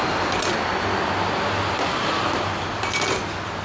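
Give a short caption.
Knife blade tapping and scraping on a stainless steel worktop as fresh noodles are cut and handled.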